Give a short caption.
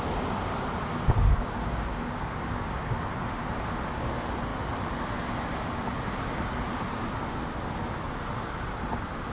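Road traffic on a city avenue: cars driving past steadily.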